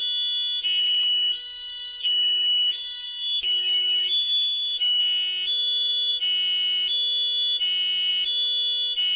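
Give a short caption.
Two-tone hi-lo fire siren on a Mercedes-Benz 308D fire van.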